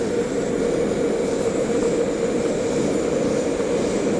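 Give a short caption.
Metro train running at steady speed, heard from inside the passenger car: a constant loud running noise with a steady hum and no change in pitch.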